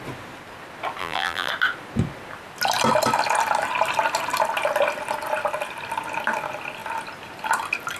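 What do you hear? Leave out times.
Hot water draining from glass jars of hot peppers into a stainless steel saucepan, splashing and trickling with a ringing note in several pours.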